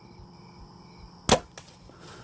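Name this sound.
bow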